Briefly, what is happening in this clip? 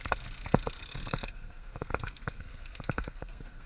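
Low wind rumble on the camera aboard a boat at sea, with frequent irregular clicks and knocks.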